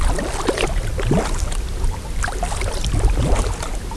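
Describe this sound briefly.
Kayak paddle blades dipping into calm water with repeated soft splashes and drips, over a steady low rumble.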